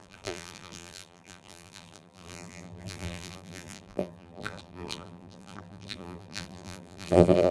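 Wet crunching of watermelon flesh as a cat and a person bite and chew the same slice: irregular crisp crackles, with a louder crunch near the end.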